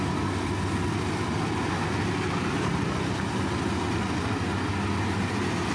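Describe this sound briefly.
Engine of heavy road-construction machinery running steadily, a constant even drone with no change in speed.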